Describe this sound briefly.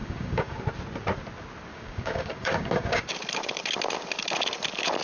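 Scissors snipping through the thin wall of a clear PET plastic bottle.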